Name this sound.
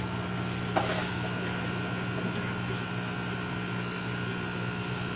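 electrical hum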